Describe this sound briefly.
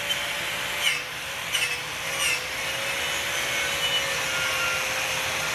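Angle grinder fitted with a wire wheel, brushing slag and spatter off flux-core weld beads on steel plate.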